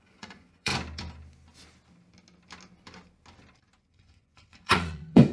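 Hand screwdriver driving radiator mounting screws through a PC case's metal mesh top panel: scattered small clicks and scrapes, with two louder sharp knocks near the end.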